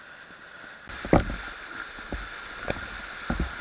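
Kayak running through whitewater rapids below a weir: rushing, churning water, louder from about a second in, with waves slapping sharply against the bow several times, the first hit the loudest.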